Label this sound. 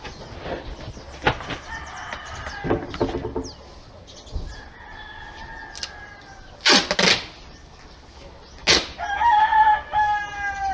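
rooster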